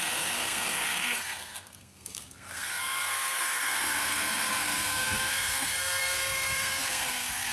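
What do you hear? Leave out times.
Makita XCU03PT1 36-volt cordless chainsaw with a brushless motor, cutting into a small tree near its base.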